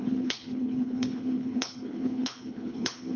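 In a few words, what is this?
hammer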